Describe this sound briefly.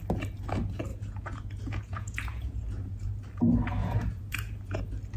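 Close-miked chewing and biting of sauced chicken wings: wet mouth sounds with many short, sharp clicks scattered throughout, a few of them louder, over a steady low hum.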